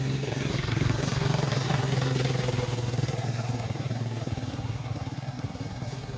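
A small engine idling steadily, a low even hum that eases off a little in the second half.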